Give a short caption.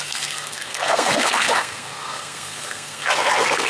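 Hands splashing and sloshing in shallow muddy water.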